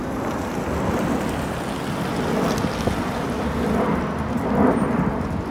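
Wind buffeting the microphone, a steady rumbling noise, over the low sound of police SUVs driving slowly away across a parking lot.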